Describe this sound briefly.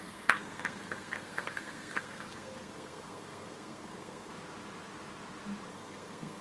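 Vaping on a dripping atomizer with a 0.5-ohm dual coil.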